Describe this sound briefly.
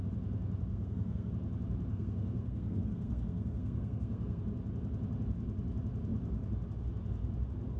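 Steady low rumble inside a moving Stadler GTW diesel light rail car: the underfloor diesel engine and the wheels on the rails.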